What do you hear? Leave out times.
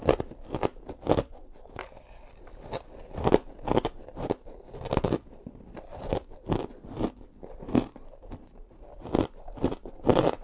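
Chunks of crushed ice bitten and chewed close to the microphone: a quick, uneven run of sharp crunches, some much louder than others.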